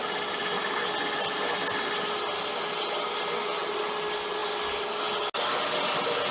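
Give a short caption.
Metal lathe running with its chuck spinning a homemade die blank while a carbide tool cuts the die's internal thread: a steady machine hum with a constant tone.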